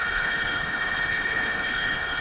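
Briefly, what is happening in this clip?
Nine Eagles Solo Pro 270a electric RC helicopter in flight.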